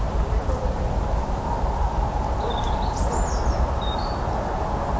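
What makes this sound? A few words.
bird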